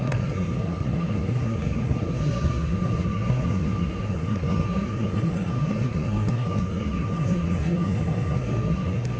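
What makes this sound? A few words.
jet engine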